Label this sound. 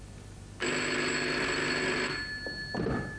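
telephone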